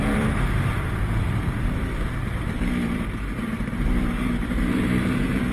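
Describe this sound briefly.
Dirt bike engine picked up by a helmet camera, its pitch rising and falling again and again as the throttle is opened and closed.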